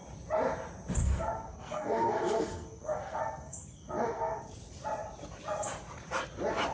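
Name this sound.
dog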